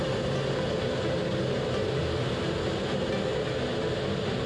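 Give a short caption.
Steady cockpit noise inside a Blue Angels F/A-18 in flight: an even rush of jet-engine and airflow noise from its twin turbofans, with a faint steady tone running through it.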